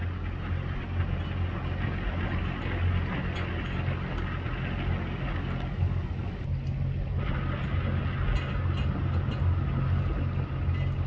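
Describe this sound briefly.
A boat engine running at a steady speed with a low, even hum.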